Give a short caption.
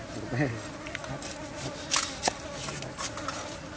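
Insects buzzing steadily throughout. Over the buzzing come the small sounds of a red onion being peeled by hand and cut with a cleaver on a wooden chopping board.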